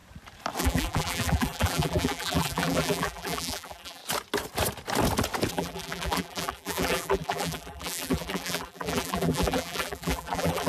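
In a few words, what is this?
fish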